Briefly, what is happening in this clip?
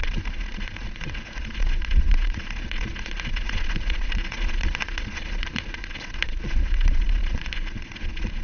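Cabin noise of a car driving through heavy rain: tyres hissing on the wet road and rain ticking on the windshield over a low rumble that swells and fades several times.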